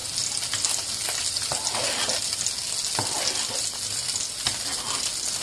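A pot of dal with wheat-dough dumplings simmering with a steady hiss while a metal ladle stirs it, with a few sharp clicks of the ladle against the pot.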